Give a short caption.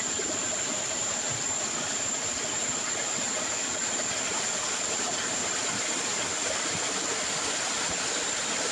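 Muddy slurry from gold-processing drums pouring out of discharge pipes through cloth filter bags into a concrete settling box: a steady rushing hiss of water. A steady high whine runs under it.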